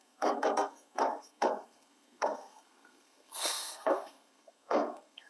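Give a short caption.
A pen tapping and clicking on the glass of a touchscreen board while letters are written: about a dozen short sharp taps at an uneven pace.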